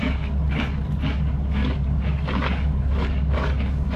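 Chewing and crunching of hard, thick crinkle-cut potato crisps (Marks & Spencer Big Crinkle, sea salt and cider vinegar), a crisp crunch about twice a second.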